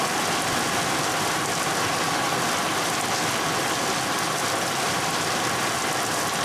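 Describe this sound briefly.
Heavy rain pouring down in a thunderstorm cell: a loud, steady, even hiss of rain on the ground.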